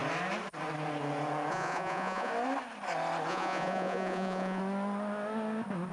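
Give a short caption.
Škoda Octavia WRC rally car accelerating hard out of a corner and past, its engine revs climbing and dropping through several quick upshifts.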